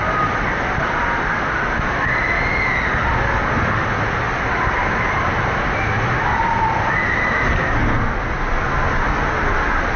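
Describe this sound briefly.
Steady rushing water-park ambience, with faint distant voices rising and falling over it now and then.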